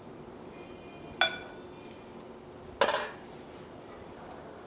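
A spoon clinking against dishes: a single ringing clink about one and a half seconds in, then a louder, short clatter about three seconds in.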